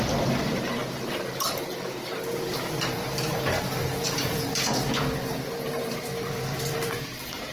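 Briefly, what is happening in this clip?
Okuma Cadet Mate CNC mill with liquid running and dripping inside its enclosure over a steady machine hum, with a few sharp clicks.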